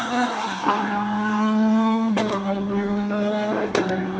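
Race car's engine running hard at high revs on a hill climb. The note breaks briefly at gear changes about a second and a half, two and three and a half seconds in, the last two with a sharp crack.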